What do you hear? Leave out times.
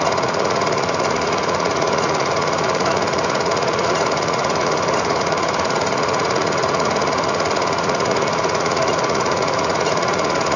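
Cine film projector running: the steady, rapid mechanical clatter of its film-advance mechanism with a motor whir, unchanging throughout.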